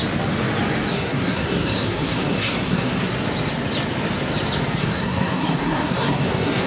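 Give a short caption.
Busy street ambience: a steady hum of vehicle engines and traffic, with many short, high-pitched chirps scattered over it.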